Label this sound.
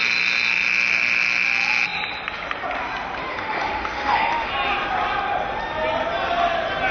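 buzzer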